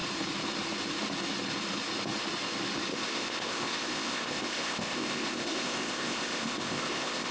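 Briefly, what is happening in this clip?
Glass electric kettle heating water: a steady hiss with a few sharp ticks and pops scattered through it, the water not yet at a rolling boil.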